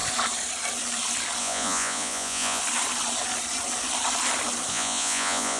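Garden hose spray nozzle jetting a steady stream of water into a plastic 5-gallon pail, splashing and churning a watery bentonite slurry as the powder is mixed with water.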